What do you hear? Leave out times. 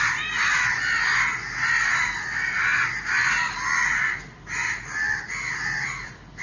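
A flock of house crows cawing, many harsh overlapping caws almost without pause, as they mob a barn owl.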